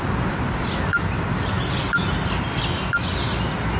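Metronome app on a smartphone ticking at 60 beats per minute through the phone's small speaker: one short, pitched click each second, four in all.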